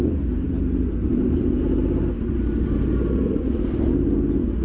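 Yamaha R1's inline-four engine running at low, fairly steady revs, with a low rumble underneath.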